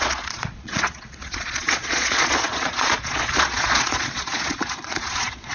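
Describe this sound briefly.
Plastic packaging crinkling and crackling as it is handled.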